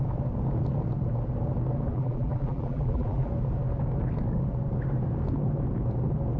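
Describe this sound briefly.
Steady wind buffeting the microphone and tyre rumble on rough asphalt from a camera mounted low on a moving e-bike, with a faint whine that slowly sinks in pitch.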